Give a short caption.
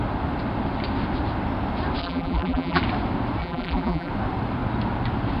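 Scattered light clicks and taps from webbing straps and carabiners being handled as a hammock suspension is hung.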